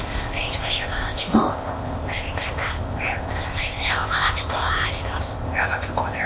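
Whispered conversation between two people, soft and hissy, with a louder spoken word near the end.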